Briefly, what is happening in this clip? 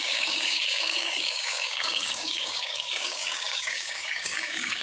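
Potato and pointed gourd pieces sizzling as they fry in hot oil in an aluminium kadai, turned now and then with a metal spatula.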